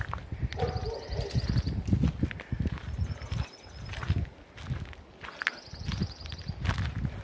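Footsteps crunching on a gravel road at a steady walking pace, about two steps a second.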